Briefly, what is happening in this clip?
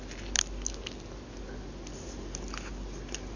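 Close-miked chewing of a baked mussel: soft wet mouth sounds, with a few sharp clicks along the way.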